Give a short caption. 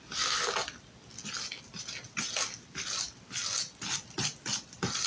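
A metal spoon stirring flour in a plastic mixing bowl.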